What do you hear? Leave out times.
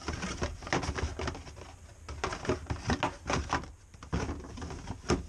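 Cardboard packaging being opened and handled: box flaps and a cardboard insert scraping and rustling, with irregular taps and knocks on a wooden workbench.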